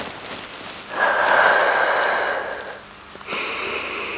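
A man's faint, slow breath out, a soft hiss lasting about two seconds that starts about a second in, taken while he holds a seated forward-bend hamstring stretch.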